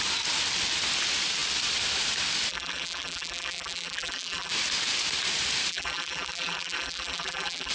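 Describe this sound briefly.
Steady hiss of water rushing through a PVC irrigation pipe outlet as its valve is handled.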